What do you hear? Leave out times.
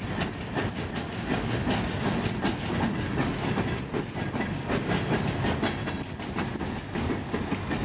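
Freight cars of a CSX train rolling past: a steady rumble of steel wheels on the rails, with clickety-clack as the wheels cross rail joints.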